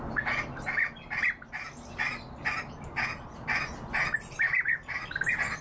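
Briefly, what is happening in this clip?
European bee-eaters calling.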